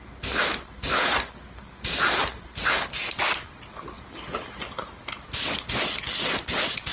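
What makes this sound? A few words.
airbrush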